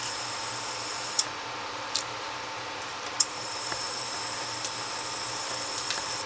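Red gulaman jelly mixture simmering in a stainless steel pot, just come to the boil: a steady hiss with a handful of sharp ticks spread through.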